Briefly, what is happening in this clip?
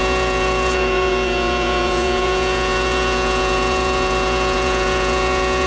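Tornador compressed-air cleaning gun blasting air at a carpet mat: a loud, steady hiss and whine.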